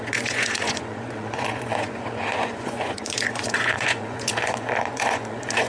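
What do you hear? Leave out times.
Close-up biting and chewing of cornstarch chunks.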